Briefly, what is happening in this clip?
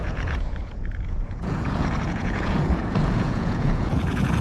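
Inline skate wheels rolling on rough asphalt, a continuous gritty rumble mixed with wind on the microphone.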